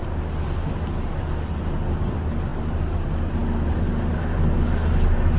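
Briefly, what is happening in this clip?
Mercury 75 hp outboard motor running steadily as the boat cruises, a low engine hum under a rushing of water and wind.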